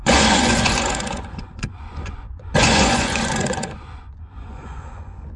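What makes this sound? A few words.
power drill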